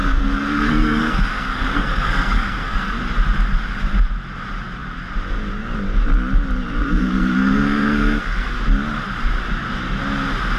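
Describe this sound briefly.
The single-cylinder four-stroke engine of a KTM EXC 350 enduro bike, heard from a camera on the bike. Its revs climb again and again as it pulls through the gears, over a steady rushing noise.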